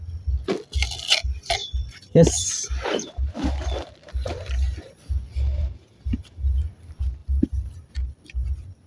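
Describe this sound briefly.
Hand hoe scraping and chopping loose soil back into a planting hole around a banana sucker, as irregular knocks and scrapes.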